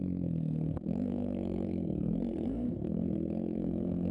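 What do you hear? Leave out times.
Sport ATV engine, heard from the rider's seat, revving up and falling back over and over as the quad is ridden hard along a dirt trail.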